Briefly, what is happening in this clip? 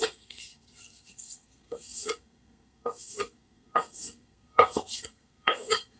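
A carving axe's edge being stropped on a leather strop: short rubbing strokes in uneven runs.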